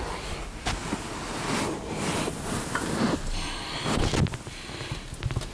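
Handling noise inside a van's cabin: soft rustles and light knocks, with a louder double knock about four seconds in.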